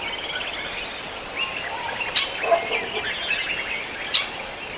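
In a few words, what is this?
insects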